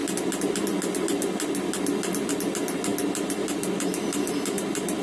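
Fuel dosing pump of a Chinese-made Webasto-style diesel air heater ticking evenly about three times a second, over the steady hum of the heater's fan. The pump is pulsing at about 3 Hz because the heater has been turned up to full power.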